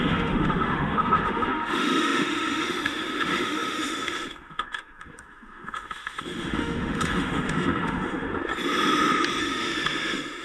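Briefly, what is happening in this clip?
Scuba diver breathing through a regulator underwater.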